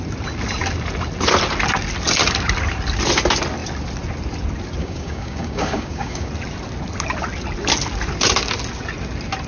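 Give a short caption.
Ice-cold water sloshing and splashing in a plastic stock-tank cold plunge as a person goes fully under and comes back up. A few short splashes come early.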